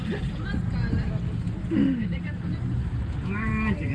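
Indistinct voices talking briefly, near the start, about two seconds in and near the end, over a steady low rumble.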